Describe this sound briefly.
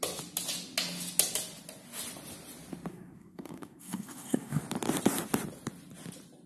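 A miniature pinscher scratching and pawing at a fleece blanket.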